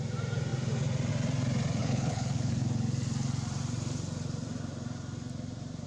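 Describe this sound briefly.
A motor vehicle passing by.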